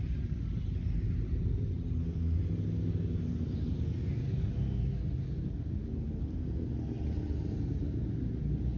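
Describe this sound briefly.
Motorbikes riding past close by in slow traffic, their engines giving a steady low rumble, with the engine note rising and falling as each bike goes by.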